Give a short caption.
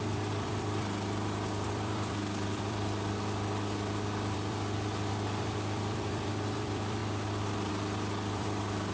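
Multi-purpose chopper-shredder machine running steadily while shredding green plant material, a loud, even mechanical drone with a strong low hum.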